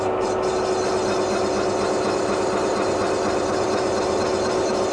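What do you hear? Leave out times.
Cylinder boring machine cutting into a cylinder bore of an Audi RS6 V8 Alusil engine block.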